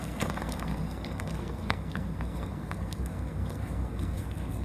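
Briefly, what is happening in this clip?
Corgi puppy chewing and biting at a wedge of watermelon: scattered small wet clicks and smacks over a steady low hum.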